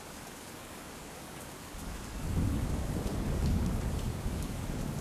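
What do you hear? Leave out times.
Steady heavy rain with thunder.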